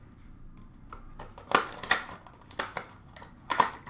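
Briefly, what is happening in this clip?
Trading cards in plastic holders and sleeves being handled and dropped into a plastic bin: about half a dozen sharp plastic clacks and rustles, irregularly spaced.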